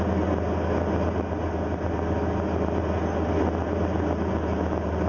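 Cat 320 excavator's diesel engine running steadily, heard from inside the operator's cab, a continuous low drone.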